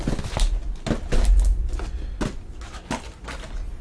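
Cardboard trading-card hobby boxes being handled on a tabletop: a series of irregular light knocks and scuffs as the boxes are shifted and one is lifted, over a low rumble.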